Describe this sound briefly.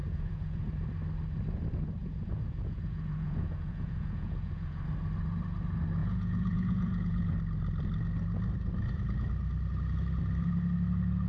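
John Deere 3140 tractor's six-cylinder diesel engine running while towing a trailer on the road.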